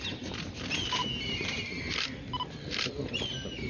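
Camera shutters clicking at a photo call, two sharp clicks a little under a second apart near the middle, with short bird chirps in between.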